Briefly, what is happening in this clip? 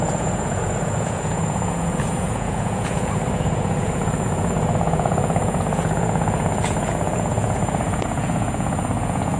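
Steady outdoor drone: a high, unbroken insect trill over a low, even rumble, with a few faint clicks.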